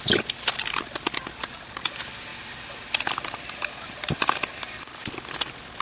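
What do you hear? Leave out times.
Snap-ring pliers working a heavy steel C-clip off a gear shaft in a Toyota E153 transaxle: irregular sharp metal clicks and ticks.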